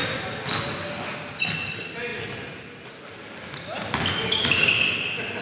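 Basketball game sounds on a gym's hardwood court: repeated short, high-pitched sneaker squeaks and a basketball bouncing, with players calling out.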